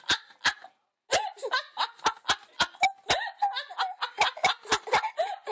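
Baby giggling and laughing in rapid bursts, mixed with sharp spitting pops at about three or four a second as she sprays her drink. The sound drops out briefly about half a second in.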